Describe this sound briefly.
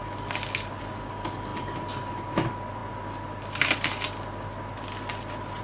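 Crisp crust of freshly baked sourdough loaves crackling and rustling in short bursts as hands squeeze and turn them.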